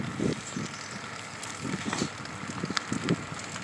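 Bicycle rolling fast on rough asphalt: a steady rush of tyre and wind noise with irregular knocks and rattles from the bike.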